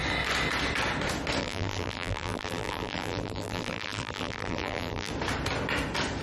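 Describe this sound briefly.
Tarot cards being shuffled by hand.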